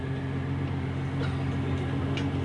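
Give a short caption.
Car engine idling steadily, a deep even hum with no revving.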